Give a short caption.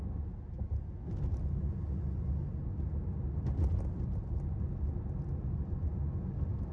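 Steady low rumble of tyre, road and engine noise inside a car's cabin while driving at speed, with a few light ticks here and there.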